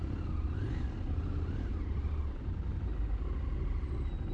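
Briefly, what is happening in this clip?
KTM 890 Adventure's parallel-twin engine running at low speed in stop-and-go traffic, mixed with the steady rumble of cars and a bus close alongside.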